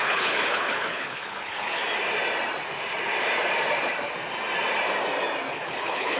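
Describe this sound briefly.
Long locomotive-hauled express passenger train passing close by, its wheels clattering over the rail joints.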